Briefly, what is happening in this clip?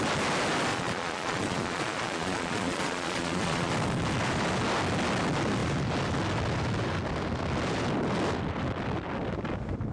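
Heavy wind buffeting the microphone of a camera held out of a moving car's window, mixed with engine and road noise.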